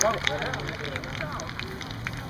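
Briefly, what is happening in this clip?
Rugby players and spectators calling and talking faintly at a distance.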